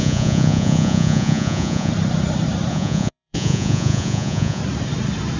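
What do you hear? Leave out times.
A steady low motor hum, like an engine running, with a hiss over it.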